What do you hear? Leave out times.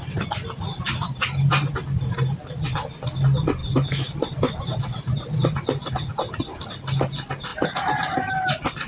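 Close-up eating sounds: many small wet clicks and smacks of chewing and lips as rice and fish are eaten by hand.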